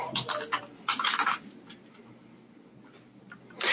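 Typing on a computer keyboard: a quick run of keystrokes in the first second and a half.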